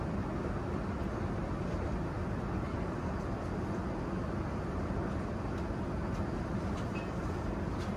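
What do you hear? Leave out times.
Steady cabin noise of an Airbus A380 in cruise: an even rush of airflow and engine noise.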